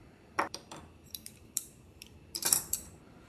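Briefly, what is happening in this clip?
Wooden spoons, spatulas and lacquered wooden chopsticks clicking and clattering against each other as they are handled and set into a rattan utensil holder.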